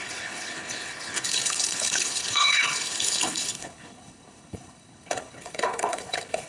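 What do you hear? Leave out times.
Kitchen faucet running into a metal measuring cup in two short spells.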